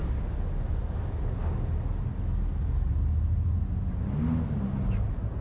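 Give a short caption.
Prestige 590S motor yacht's engines running at slow manoeuvring speed.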